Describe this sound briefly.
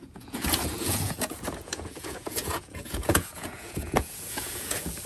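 Cardboard box being opened by hand: irregular rustling and scraping of the lid and flaps, with scattered light taps and knocks as the box and its molded pulp insert are handled.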